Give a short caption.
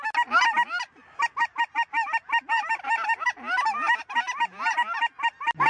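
A dense chorus of snow geese calling, many birds yelping over one another almost without a break. A brief rush of noise comes first.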